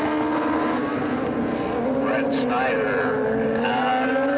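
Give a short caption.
A pack of dwarf race cars, their motorcycle engines revving hard.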